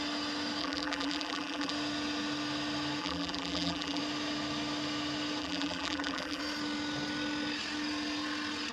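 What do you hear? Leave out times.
Electric heat gun running: its fan motor spins up to a steady hum with a rush of air, heating PVC fitting sleeves so they can be pulled off.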